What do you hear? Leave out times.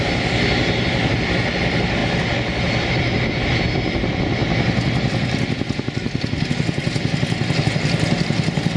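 Lockheed P-2V Neptune airtanker's Wright R-3350 radial piston engines running, a steady fast-pulsing propeller drone.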